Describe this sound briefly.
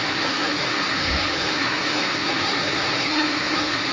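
TriStar canister vacuum cleaner running steadily, a rush of air with a steady hum, its exhaust blowing into a Kirby cloth filter bag taped over the exhaust port.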